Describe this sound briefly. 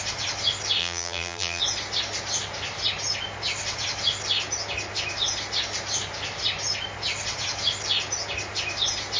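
Sparrows chirping in a rapid, continuous chatter over the steady hiss of analog TV static, with a low steady hum underneath.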